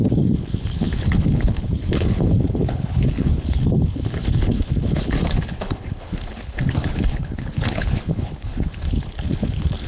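Mountain bike rolling fast down dirt singletrack covered in dry leaves: the tyres run over the leaf litter and the bike rattles and knocks over bumps, in uneven surges with a few sharp clicks.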